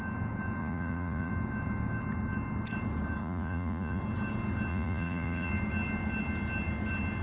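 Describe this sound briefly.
BNSF train's diesel locomotives approaching, a low steady rumble that slowly grows louder, with a few thin steady high-pitched tones above it.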